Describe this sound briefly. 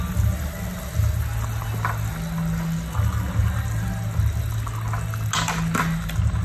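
Pot of vegetable soup boiling, with a low bubbling rumble.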